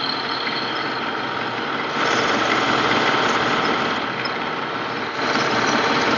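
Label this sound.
lathe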